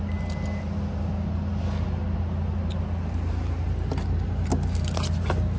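2013 Subaru Impreza's flat-four engine idling with a steady low hum, with a few light clicks near the end.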